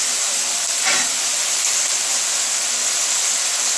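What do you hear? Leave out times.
Cut turkey berries frying with tomatoes and onions in hot oil: steady sizzling, with a spoon stirring and clacking against the pan a few times.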